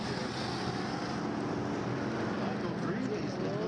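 Race car engines running at low, steady revs as cars circle the track, with people's voices chattering over the drone.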